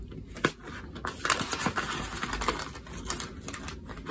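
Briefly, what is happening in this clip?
Clear plastic cash envelope and paper bills rustling and crinkling as cash is slid into the envelope and it is handled and closed, with small clicks.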